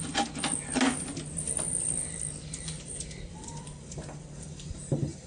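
Scissors cutting into a thin plastic soda bottle, with the bottle crinkling as it is handled: scattered small clicks and scratchy snips, the sharpest about a second and a quarter in.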